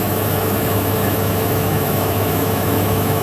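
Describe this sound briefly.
Vacuum cleaner running steadily with a low hum, drawing air through a vacuum-forming table to pull the plastic sheet down over the mould.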